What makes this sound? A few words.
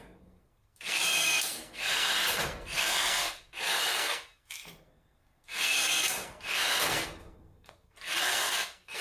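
power tool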